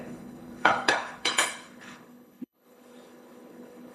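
Cutlery clinking against a plate: four quick, ringing clinks about a second in.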